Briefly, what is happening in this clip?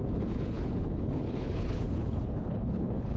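Wind buffeting the microphone at skiing speed.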